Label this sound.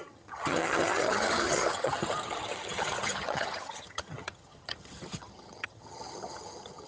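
fish splashing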